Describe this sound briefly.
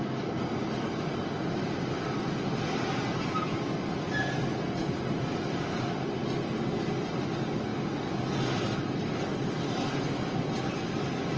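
A freight train of open container wagons passing over a road level crossing: a steady, continuous rolling noise of wheels on the rails with no letup.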